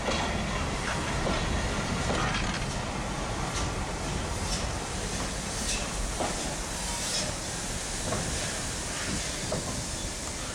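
Steam train hauled by FS locomotive 625 100 rolling slowly past at close range: wooden carriages and then the tender go by, with the wheels clicking over the rail joints and a steady hiss of steam.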